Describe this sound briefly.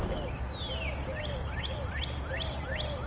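A songbird singing outdoors.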